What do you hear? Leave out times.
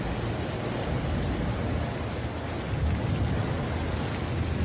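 Heavy rain pouring down steadily, streaming off a roof edge and drumming on the ground and a parked car.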